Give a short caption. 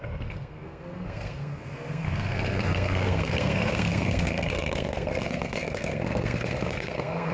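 Mitsubishi Lancer Evolution Group N rally car's turbocharged four-cylinder engine being revved while the car is held for a launch-control start.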